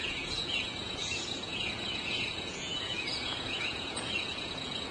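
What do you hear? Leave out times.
Outdoor garden ambience.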